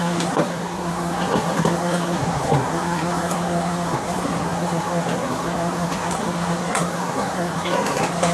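Scattered light clicks and taps of a small screwdriver and metal scope rings being handled on a riflescope, sharpest in the first few seconds and once more about seven seconds in, over a steady low hum.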